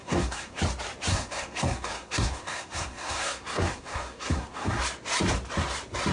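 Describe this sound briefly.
Paintbrush scrubbing paint onto a stretched canvas in quick, repeated scratchy back-and-forth strokes.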